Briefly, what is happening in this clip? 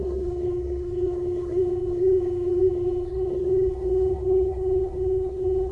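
A hand-held Tibetan singing bowl sung by rubbing a wooden striker around its rim, giving one steady tone with fainter higher overtones.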